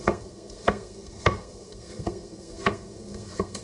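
A cleaver chopping pale green vegetable pieces on a plate: six sharp chops, a little over half a second apart.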